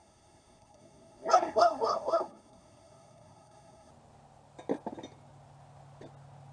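A dog barking, a quick run of about five short yelps about one and a half seconds in. A few sharp knocks follow around four and a half seconds in, and a low steady hum grows louder near the end.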